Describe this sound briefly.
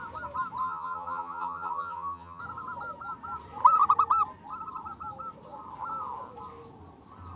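Female zebra dove (perkutut) calling.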